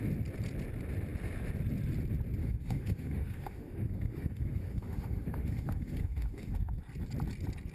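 Mountain bike descending a rough dirt singletrack at speed: a heavy, uneven rumble of wind and tyres on the helmet camera's microphone, with the bike rattling and clattering over bumps and roots in many short knocks.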